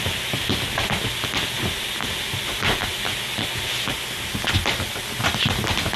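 A kitten's paws tapping and thumping irregularly on a fabric couch cushion as it spins and pounces after its own tail.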